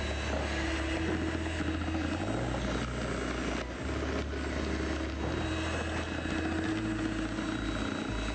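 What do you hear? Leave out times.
Electric hand mixer running with twin wire beaters whipping eggs and sugar in a plastic bowl: a steady motor whine over the whisking of the batter. The batter is being beaten at speed until pale, thick and holding a ribbon trail.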